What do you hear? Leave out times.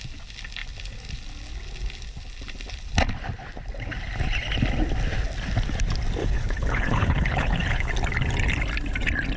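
Underwater sound of a spearfisher on a reef.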